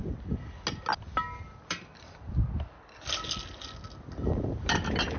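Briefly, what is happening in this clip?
Dried fruit poured from a porcelain plate into an enamel basin: raisins and barberries pattering and rattling onto the enamel in several separate pours.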